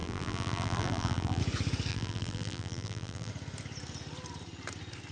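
A small-engined vehicle passing by: a fast, pulsing engine note grows louder to a peak about a second in, then fades away.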